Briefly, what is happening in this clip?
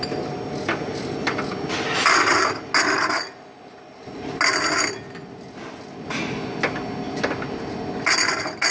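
Automatic bottle rinsing machine running: a steady mechanical clatter of its conveyor and gripper mechanism, with a faint steady hum. About five short loud hissing spells come and go at uneven intervals.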